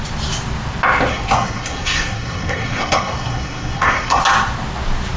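Numbered cards being handled and hung on the pegs of a pegboard: a handful of short, light clacks and rustles at irregular intervals, over a low steady hum.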